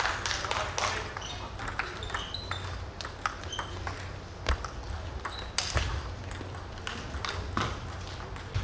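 Table tennis balls clicking off paddles and the table in a rally: many sharp, short hits, with voices in the background.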